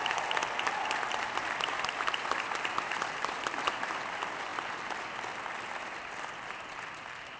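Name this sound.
applause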